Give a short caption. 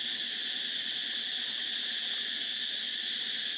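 Steady chorus of insects, a continuous high-pitched buzz that holds at one level throughout.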